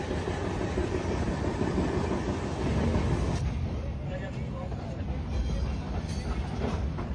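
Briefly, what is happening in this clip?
Moving passenger train heard from on board: a steady rumble of wheels on the track, with clickety-clack from the rail joints.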